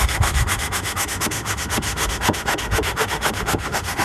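Plastic scraper scraping clearcoat, softened by aircraft remover, off an Airstream's polished aluminium skin in rapid short strokes, several a second.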